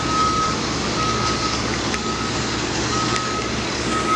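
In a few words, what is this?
backup alarm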